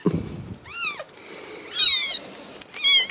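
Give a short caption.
Very young Ragdoll kittens mewing.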